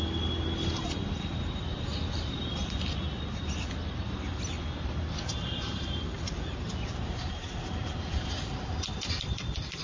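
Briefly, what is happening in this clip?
Hoof pick scraping packed mud out of a horse's hoof sole, over a steady low rumble.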